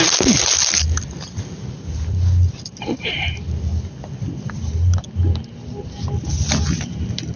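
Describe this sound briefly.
Phone microphone rubbing and scraping against clothing or a hand while the phone is handled.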